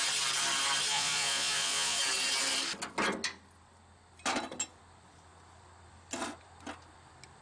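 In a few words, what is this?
power tool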